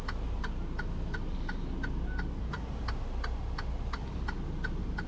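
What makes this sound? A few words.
turn signal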